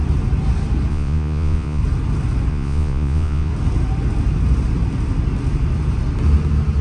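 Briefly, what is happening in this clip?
Diesel engine of a CFM D1M diesel multiple unit running, heard from inside the passenger car as a steady low hum and rumble.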